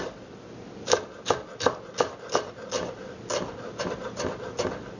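Chef's knife chopping small bell pepper strips on a wooden cutting board: an uneven run of sharp knocks as the blade hits the board, two to three a second.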